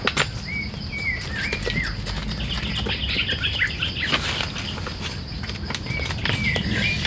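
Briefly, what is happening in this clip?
A knife chopping cassava stems and roots, giving sharp irregular knocks. Under it run a steady high tone and quick runs of short high chirps.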